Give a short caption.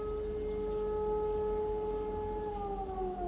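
Federal Signal Model 2 electromechanical fire siren holding a steady single tone.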